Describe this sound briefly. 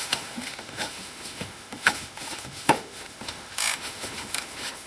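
Hand ratchet clicking in quick runs as bolts are turned out.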